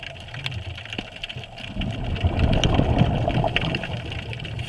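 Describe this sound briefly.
Underwater sound of a scuba diver's breathing.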